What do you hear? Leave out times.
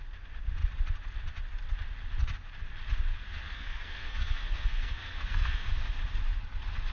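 Wind buffeting the microphone of a bicycle rider's camera on a fast downhill descent: a gusty low rumble with a steady hiss above it.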